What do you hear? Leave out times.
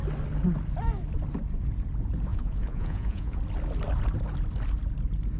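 Kayak paddling on a lake: the paddle blades dip and splash in the water against a steady low rush of wind and water.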